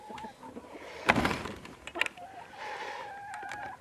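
A flock of hens clucking, one drawing out a long steady call through the second half. A short louder knock about one and a half seconds in.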